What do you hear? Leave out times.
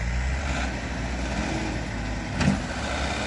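Off-road 4x4 vehicle engine running steadily.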